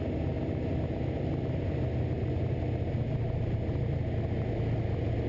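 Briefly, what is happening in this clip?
Piston engine and propeller of a light single-engine aircraft in cruise flight, running loud and steady with no change in pitch, as heard inside the cockpit.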